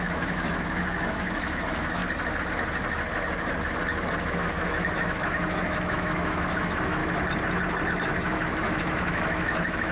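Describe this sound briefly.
Tractor engine running steadily and driving a homemade wood chipper through its PTO shaft: an even, continuous mechanical drone with no change in speed.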